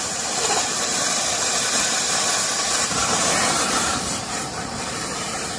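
Spring water running out of a bamboo pipe into a plastic water bottle and onto the ground: a steady, loud hiss of falling water that thins a little about four seconds in as the bottle is pulled away.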